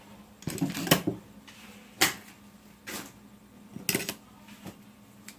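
Plastic surge protector and its packaging being handled and set down on a table: a handful of separate light knocks and clatters, with a short rustle about half a second in.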